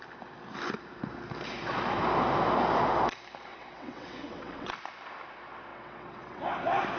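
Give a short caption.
Hockey skates carving and scraping on rink ice in repeated rushes, each swell of scraping stopping suddenly, with sharp clicks and cracks of sticks and pucks, over a steady hum.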